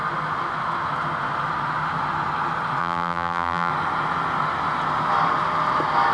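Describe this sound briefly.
HO scale model freight train running past: the diesel model's motor whirring and the cars' wheels rolling on the rails.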